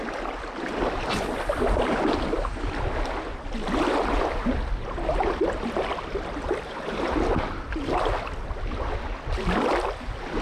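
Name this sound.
waves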